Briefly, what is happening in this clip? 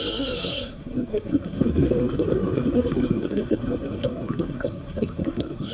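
Scuba diver breathing through a regulator underwater.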